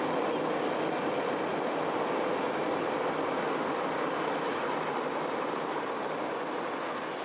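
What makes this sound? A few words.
excavator engine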